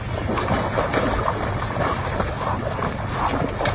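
Irregular splashing and sloshing of icy lake water among floating chunks of broken ice, as a person swims and pushes through a hole in the ice.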